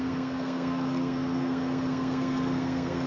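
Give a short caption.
Motorboat engine running at a steady, unchanging pitch, over a constant wash of water.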